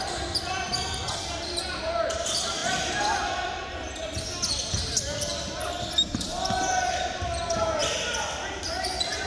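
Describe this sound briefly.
A basketball bouncing intermittently on a hardwood gym floor during live play, echoing in the large hall, with indistinct voices throughout.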